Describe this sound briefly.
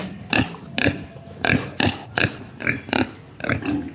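Pig grunting.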